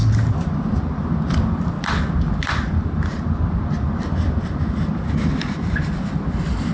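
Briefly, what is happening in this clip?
Utility knife trimming excess black tint film along the edge of a plastic headlight reflector: faint scraping and scratching.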